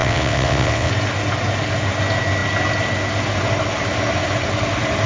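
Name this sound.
washing machine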